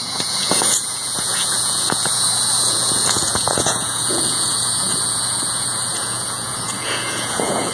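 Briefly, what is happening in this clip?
Kittens playing with a crumpled bag on a concrete step: scattered light crackles, taps and rustles as they paw at it and scamper.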